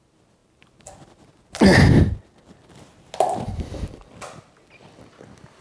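A pumpkin being handled and cut with a kitchen knife: a loud dull thud about two seconds in, a second thud a little over a second later, then a few faint knocks.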